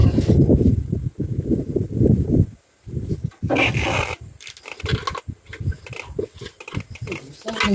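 Handling noise from work in a backhoe loader's engine bay, with the engine off: scattered knocks and rattles as the air filter housing cover is handled and lifted off.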